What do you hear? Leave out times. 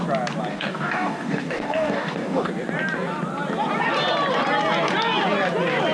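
Many overlapping voices of youth baseball players and spectators calling out and shouting across the field.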